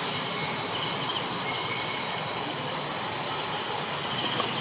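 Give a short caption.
Steady high-pitched chorus of forest insects, with a fainter pulsing insect call beneath it.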